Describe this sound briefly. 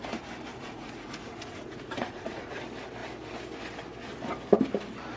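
A sponge rubbing and wiping the inside of a microwave oven, with scattered knocks and clatters.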